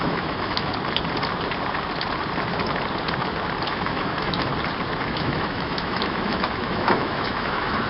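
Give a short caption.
Steady rain falling, with many scattered drops ticking close by.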